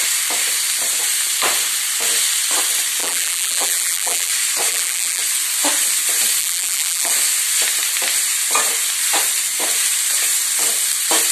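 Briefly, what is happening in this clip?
Prawns, onions and vegetables sizzling steadily in hot oil in an iron kadai, while a metal spatula stirs them, scraping and knocking against the pan in irregular strokes.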